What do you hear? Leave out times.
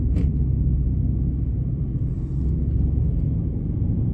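Steady low rumble of a car driving, heard from inside the cabin: engine and tyre noise.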